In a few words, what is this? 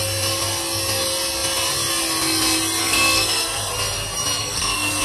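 circular saw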